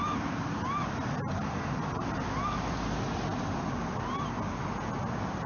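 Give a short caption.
Steady road-traffic noise.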